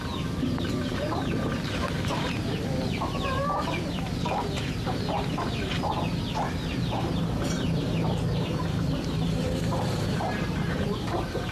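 Chickens clucking and calling, with many short, high, falling calls repeating throughout over a low steady hum.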